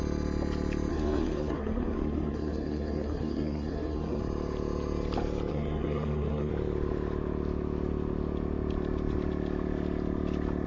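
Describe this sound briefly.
A steady, unbroken engine-like drone at a constant pitch, with a few faint clicks and clatter over it.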